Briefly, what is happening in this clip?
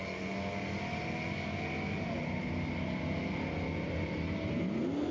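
Drag-racing car engines running loudly on a quarter-mile strip, the pitch climbing and dropping several times as they rev and change gear.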